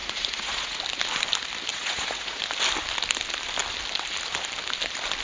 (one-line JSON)
{"title": "Netzow, Templin, Deutschland - walking in the forest, raining", "date": "2016-12-18 13:35:00", "description": "walking through a forest near village Netzow, it's cold and raining\n(Sony PCM D50, OKM2)", "latitude": "53.16", "longitude": "13.48", "altitude": "76", "timezone": "GMT+1"}